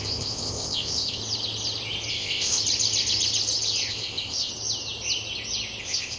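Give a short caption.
Small songbirds singing.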